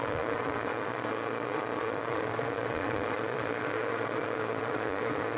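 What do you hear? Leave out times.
Metal lathe running steadily, a hum with a few held tones, while its bit takes a 30-thousandths-of-an-inch cut in a hot-rolled steel bar.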